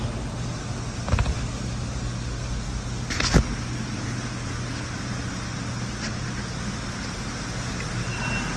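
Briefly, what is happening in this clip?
Steady low mechanical hum of background vehicle or machinery noise.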